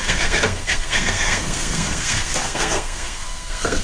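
Wooden boards being handled on a workbench: irregular scraping and rubbing of wood on wood and on the bench top, with light knocks and a sharper knock near the end.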